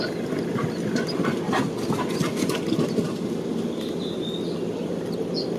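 Songbird nestlings giving faint high begging peeps at the nest while the parent feeds them, with a run of short clicks and rustles in the middle, over a steady low background noise.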